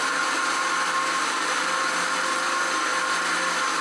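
Electric countertop blender running steadily, its motor and blades churning a thin mix of yogurt and water in the jug.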